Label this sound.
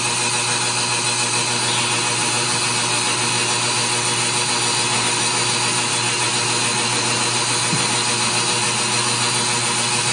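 hum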